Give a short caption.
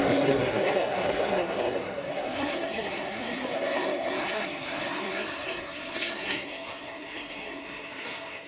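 Duewag BR628 diesel multiple unit passing close by.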